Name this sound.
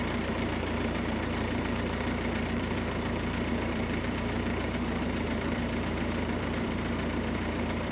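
diesel engine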